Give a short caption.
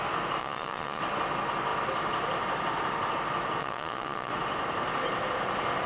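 Class 218 diesel locomotive's MTU 4000 engine idling steadily while the locomotive stands still, with voices in the background.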